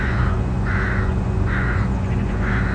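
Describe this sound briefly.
A bird calling repeatedly, about ten short, harsh calls in pairs and runs, over a steady low hum.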